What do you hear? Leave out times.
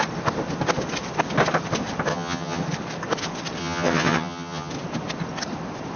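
Aluminum sheet panel being worked back and forth through an English wheel: a stream of irregular light clicks and taps as the thin sheet flexes and rattles between the wheels.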